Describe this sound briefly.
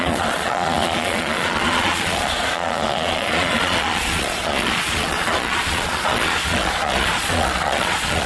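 Hot-water carpet extraction: a stair tool's vacuum rushes and hisses as it is stroked over carpeted stair treads.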